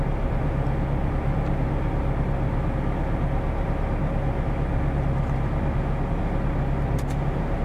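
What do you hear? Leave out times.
A vehicle engine idling steadily with a constant hum.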